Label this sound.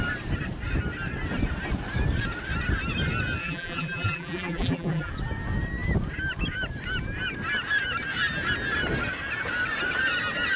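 seabirds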